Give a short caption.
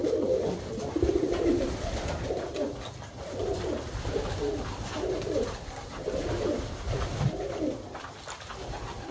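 Alföldi-Körösi tumbler pigeons cooing over and over, several birds' coos overlapping, with a few faint knocks.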